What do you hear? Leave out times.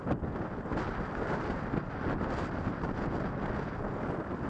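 Wind rushing over the microphone of a camera riding on a moving mountain bike, steady throughout, with tyres crunching and small knocks and rattles as the bike rolls over a stony dirt trail.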